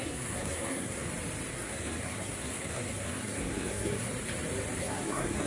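Indistinct chatter of people's voices over a steady background noise, with no clear words.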